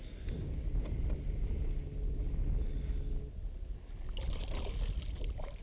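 Heavy wind buffeting and handling rumble on a phone microphone held close over open water. A steady low hum runs from about half a second to three and a half seconds in, and a short hiss comes about four and a half seconds in.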